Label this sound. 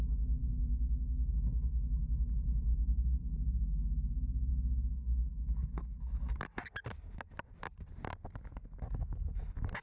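ATV engine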